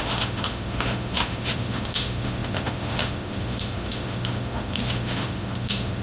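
Cut cardstock layers being handled: scattered soft taps and paper rustles, with two sharper clicks about two and five and a half seconds in, over a faint steady hum.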